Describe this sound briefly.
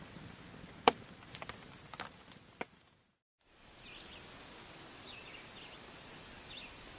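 Crickets trilling steadily at night over a campfire crackling with sharp pops.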